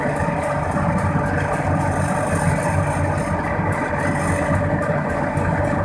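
Turbo broiler (halogen convection oven) preheating, its fan running with a steady hum.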